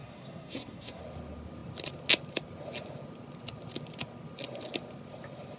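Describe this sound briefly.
Whittling knife slicing thin shavings off a small hand-held wood carving: a long run of short, crisp cuts and scrapes, often several in quick succession.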